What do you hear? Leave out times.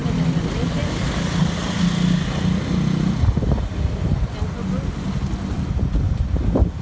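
Town street noise: a motor vehicle engine running nearby with a steady low hum, a few short knocks, and voices in the background.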